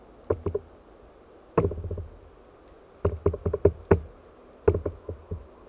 Utena, Lithuania, rubbing trees - rubbing trees
she trees rub at each other they always produce these strange, and every time different sounds
28 February 2012